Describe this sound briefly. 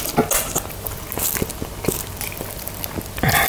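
Close-miked crunching bites and chewing of fried chicken, in irregular bursts with a few louder crunches.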